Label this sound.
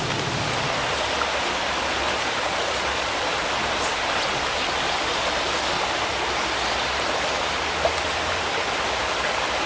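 river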